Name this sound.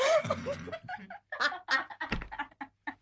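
laughter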